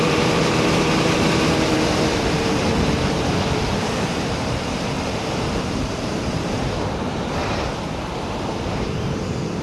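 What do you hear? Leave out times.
TVS Apache RTR 160 4V single-cylinder motorcycle ridden at highway speed, with wind rushing over the microphone.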